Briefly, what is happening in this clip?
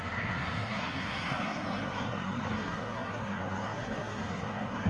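Jet truck's jet engine running loud and steady while the truck stands still.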